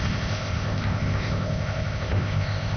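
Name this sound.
excavator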